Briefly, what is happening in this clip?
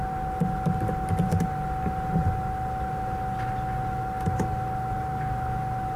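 Computer keyboard typing.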